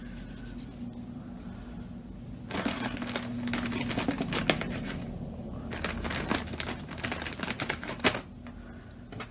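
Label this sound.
paper towel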